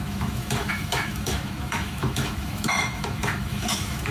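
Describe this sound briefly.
Spatula stirring mushrooms in a frying pan.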